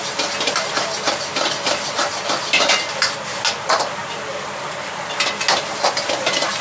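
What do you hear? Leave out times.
A metal ladle scrapes and clanks irregularly against a wok as egg fried rice is stir-fried and tossed over a high gas flame, under a steady frying sizzle.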